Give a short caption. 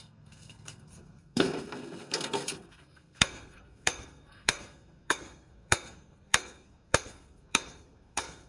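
Hand hammer striking a red-hot steel knife blade, forged from an old chainsaw, on a round steel post anvil; each blow is a sharp metallic clink.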